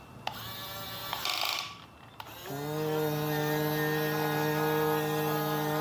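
Electric motor and gearbox of a Huina remote-control excavator driving its arm: a short whir about a second in, then a steady, even-pitched motor whine that sets in about two seconds in and holds.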